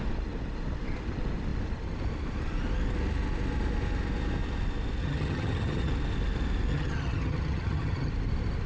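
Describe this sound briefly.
Wind rushing over a helmet-mounted microphone on a motorcycle under way, with the 2023 KTM 1290 Super Adventure S's V-twin engine running underneath, its pitch drifting gently up and down with the throttle.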